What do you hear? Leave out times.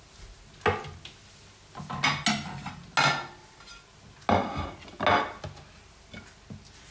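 A large kitchen knife cutting through a baked blueberry sheet pie.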